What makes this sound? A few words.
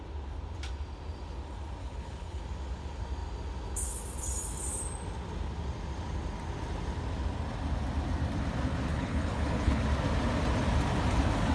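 train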